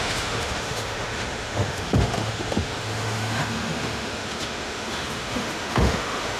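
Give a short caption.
A taxi's engine running steadily.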